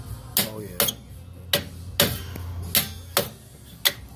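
Hammer tapping on a golf cart's rear drum-brake assembly: sharp metal taps, roughly two half a second in loose pairs, each with a short ring. The taps are meant to free a brake slider stuck with rust, soaked in WD-40.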